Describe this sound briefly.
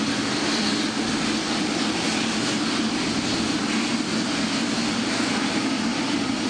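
The twin GE90 turbofans of a Boeing 777F freighter run at taxi idle with a steady, even engine noise that does not rise or fall.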